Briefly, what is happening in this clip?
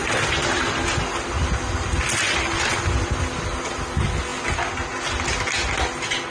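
Paper crinkling and tearing in short bursts as a cat paws at and pulls printed sheets from a laser printer's output tray.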